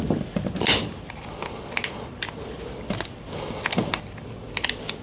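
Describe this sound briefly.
Small screwdriver tightening the wire terminal screws on a replacement drill trigger switch: scattered light clicks and scrapes of metal on plastic.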